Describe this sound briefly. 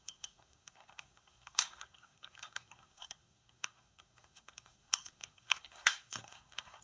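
Irregular light clicks and taps of hard plastic as a leg is worked into the hip joint of a 1976 GI Joe figure.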